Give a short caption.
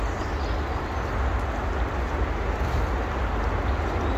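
Steady low outdoor rumble and hiss of garden ambience, with no distinct event standing out.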